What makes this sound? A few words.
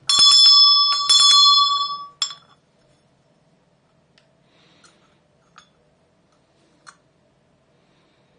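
hand bell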